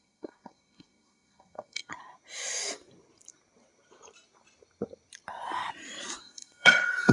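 Close-miked mouth sounds of someone sipping and swallowing a drink from a glass: small wet clicks and breathy exhales. About six and a half seconds in comes a sharp clink with a short ring as the glass is set down.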